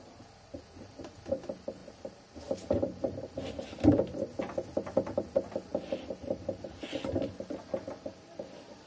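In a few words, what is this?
knocking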